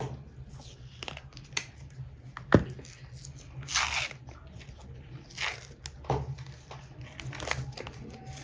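A knife and hands trimming and tearing fat and membrane off a raw whole lamb carcass: short tearing and crackling rips among small clicks. One sharp knock comes a little before two and a half seconds in.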